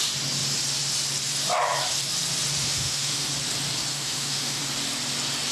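Meat sizzling on a Korean barbecue grill pan: a loud, steady frying hiss, with a steady low hum underneath.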